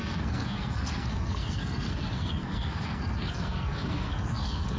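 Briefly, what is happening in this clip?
Small birds chirping in quick, high notes over a steady low rumble.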